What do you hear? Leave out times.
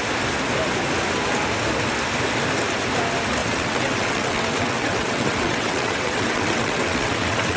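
Heavy rain falling steadily on forest leaves, an even hiss with no break.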